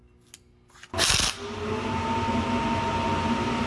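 A short, loud crackle of a welding arc about a second in, tacking a steel gusset plate to a steel tube. A steady whir and hiss with a low hum sets in right after it and keeps going.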